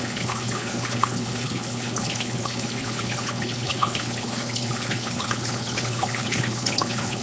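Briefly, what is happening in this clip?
Water trickling and dripping steadily in a planted terrarium, many small drips over a continuous trickle, with a low steady hum underneath.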